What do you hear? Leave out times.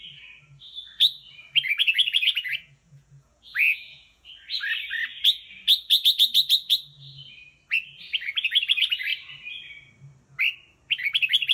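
Red-whiskered bulbul singing.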